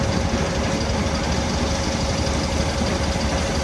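An engine running steadily with a low, even rumble and a faint steady hum above it.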